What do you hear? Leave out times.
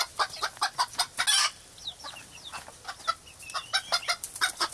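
A flock of chickens in a coop clucking, with many short clucks in quick runs and several louder single calls.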